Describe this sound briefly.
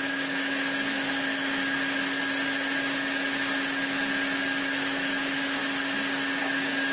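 A CNC router's spindle whining steadily as it mills wood, with chip extraction running.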